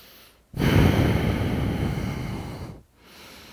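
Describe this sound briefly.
A person breathing deeply and audibly through the nose while holding downward dog.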